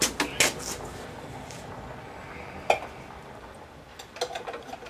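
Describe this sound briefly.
Irregular sharp metallic clicks and clinks as a rusty, seized outboard throttle linkage and magneto plate are worked back and forth by hand.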